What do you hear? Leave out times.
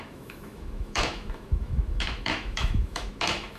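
Small clear rolling pin being rolled back and forth over cold porcelain paste on a plastic board: a low rolling rumble with irregular sharp clicks and knocks as the pin and hands meet the board.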